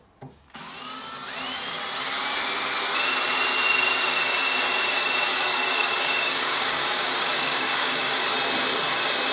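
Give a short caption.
Electric drill boring a hole lengthwise into a steel bolt clamped in a vise, with oil on the cut.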